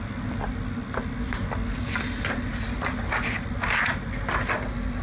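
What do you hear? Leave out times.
A sheet of drawing paper being handled, taken off a pen plotter's bed and held up: faint scattered rustles and light taps over a low steady hum.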